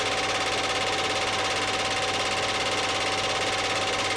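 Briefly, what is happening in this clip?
Steady, loud machine whir: an even hiss with a constant low hum and a steady mid-pitched whine, holding level with no breaks or changes.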